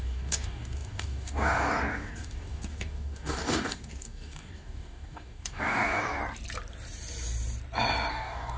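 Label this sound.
eating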